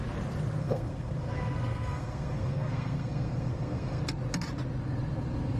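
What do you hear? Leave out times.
Steady low rumble of road traffic.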